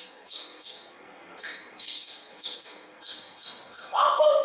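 Young macaque giving a rapid series of short, high chirping squeaks, about two to three a second, each falling in pitch.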